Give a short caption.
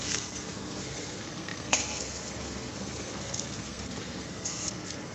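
Beef and beetroot curry simmering in a pan with a steady low bubbling hiss, while handfuls of chopped spinach are dropped in with brief rustles.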